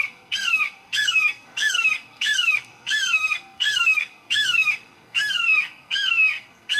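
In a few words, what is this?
hawk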